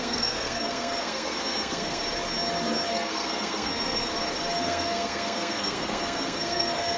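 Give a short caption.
Vacuum cleaner running steadily, with a thin high whine over its motor noise.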